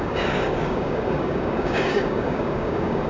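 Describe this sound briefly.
A person taking a few sharp, breathy breaths over a steady background hiss.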